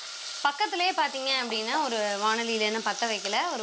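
Shallots, chillies and curry leaves sizzling in hot oil in an aluminium pressure cooker, a steady hiss. From about half a second in, a singing voice with long held notes comes in over it and is the loudest sound.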